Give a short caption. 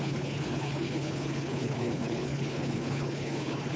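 Steady mechanical drone from a running engine or machine: a constant low hum over an even rushing noise, unchanged throughout.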